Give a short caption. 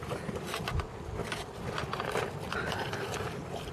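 Lime halves and sugar being muddled in a metal cocktail shaker: a metal tool pressing, grinding and scraping inside the cup, with irregular clicks and knocks against its sides.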